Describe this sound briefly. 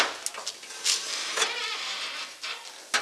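A run of clunks and knocks as the hood of a 1970 Dodge Dart Swinger is unlatched and lifted.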